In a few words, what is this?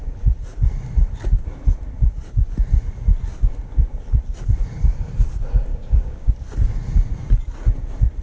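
footsteps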